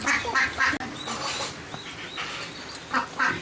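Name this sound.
farm bird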